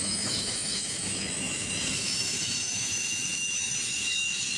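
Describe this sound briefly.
CSX double-stack intermodal train's well cars rolling past on a curve: a steady rumble of steel wheels on rail, with several high, thin wheel squeals that come and go as the flanges grind against the curved rail.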